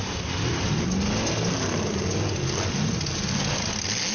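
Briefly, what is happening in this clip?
Demolition derby car's V8 engine revving up and down again and again, heard close from a camera on the car's roof, with scattered sharp knocks.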